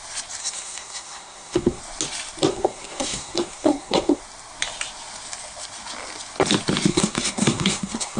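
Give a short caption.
Irregular small clicks, taps and scrapes of a screwdriver turning terminal screws on a ceramic lamp socket and of its metal parts being handled.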